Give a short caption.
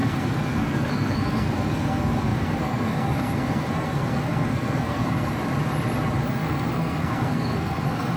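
Steady roar of a gas burner under a wok of deep-frying oil, with the oil sizzling.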